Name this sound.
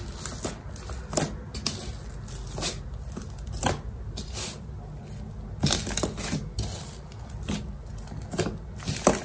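slime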